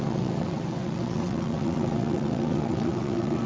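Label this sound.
car exhaust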